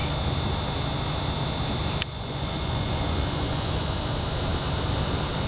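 Fish-tank air pumps running: a steady hum with a high, even whine on top. A sharp click about two seconds in, after which the sound dips briefly and recovers.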